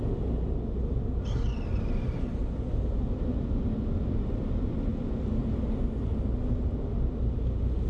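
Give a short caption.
Automatic car wash's air dryers blowing, a steady loud rumble heard from inside the car's cabin.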